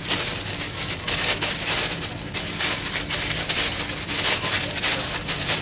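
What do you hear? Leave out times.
A knife scoring and peeling the skin of raw green Nam Wa bananas while thin plastic gloves and a plastic bag crinkle: an uneven run of short scrapes and crackly rustles.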